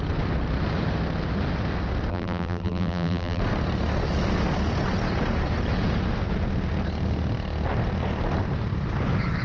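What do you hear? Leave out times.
Go-kart engine running hard at racing speed, heard close up from the kart itself.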